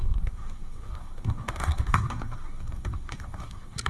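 Typing on a computer keyboard: a run of light, irregular key clicks as a word is deleted and a new one typed in its place.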